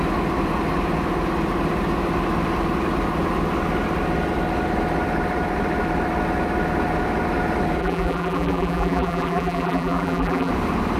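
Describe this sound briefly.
Class 35 Hymek diesel-hydraulic locomotive running steadily, heard close up in the engine room: a loud, even machinery drone from the Maybach diesel engine and Mekydro hydraulic transmission driving the spinning drive shaft, with a steady high whine over it.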